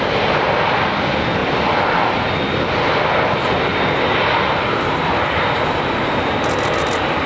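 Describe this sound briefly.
Boeing 747-400's four General Electric CF6 turbofans spooling up to takeoff thrust: the roar comes in abruptly.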